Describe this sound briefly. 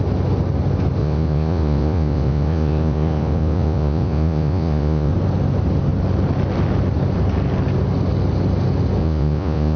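Cessna Caravan amphibian's single PT6A turboprop engine and propeller droning steadily in flight, heard from inside the cockpit as an even, low hum.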